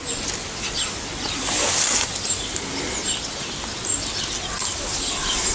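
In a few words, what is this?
outdoor ambience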